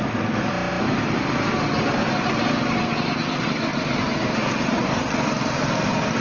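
Small go-kart engines running steadily as several karts drive around the track, some passing close by.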